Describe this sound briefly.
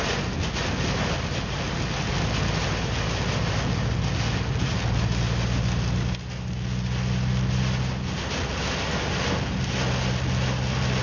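Heavy downpour beating on the roof and windshield of a Subaru Impreza, heard from inside the cabin as a loud, steady hiss, over a low hum from the moving car that comes and goes.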